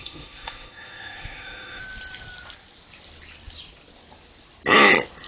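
Grey rubber squeaky toy pig giving out a loud, short, squealing grunt as it is squeezed, about four and a half seconds in, followed by a weaker one just after.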